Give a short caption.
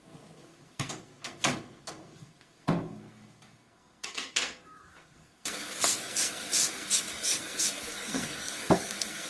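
A few light knocks of kitchen things being handled.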